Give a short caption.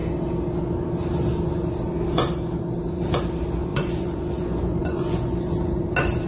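A metal spoon clinks against a ceramic bowl as squid pieces are turned in panko breadcrumbs: about a dozen sharp, irregular clinks.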